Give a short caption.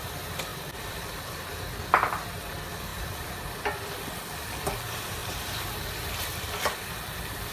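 Raw chicken pieces going into a steel kadai of frying onions and turned with a wooden spatula: a soft sizzle with scattered knocks and clacks of meat and spatula against the pan.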